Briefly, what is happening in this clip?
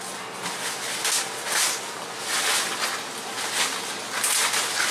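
Leaves and twigs rustling and crackling.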